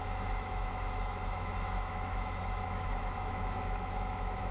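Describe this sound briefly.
Motorcycle cruising at a steady speed: an even engine note under loud wind noise rushing over a helmet-mounted camera.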